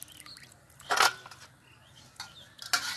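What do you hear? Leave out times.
Raw chicken pieces being washed by hand in a steel bowl of water: water splashing, trickling and dripping as pieces are lifted, squeezed and dropped back.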